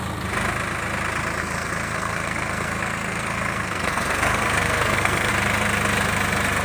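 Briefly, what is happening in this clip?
Sonalika DI-50 tractor's diesel engine running steadily under load while it pulls a cultivator through flooded paddy mud on steel cage wheels, with water and mud churning around the wheels.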